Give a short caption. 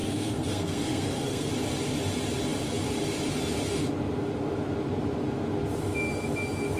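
Laser engraver with rotary attachment running a test pattern: a steady rush of air with a machine hum underneath.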